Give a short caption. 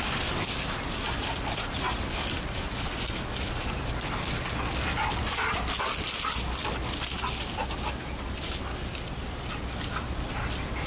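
Two dogs, one a pit bull, playing.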